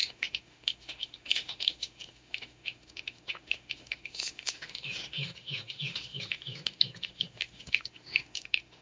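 A cat licking lickable paste treat (Ciao Churu) from a squeeze tube: quick, wet tongue clicks and smacks, several a second, with brief pauses between runs.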